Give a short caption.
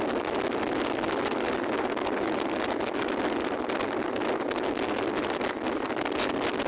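Strong wind blowing across the microphone: a loud, steady rushing with constant fine buffeting.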